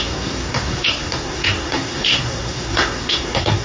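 A run of about ten short, sharp clicks at uneven intervals.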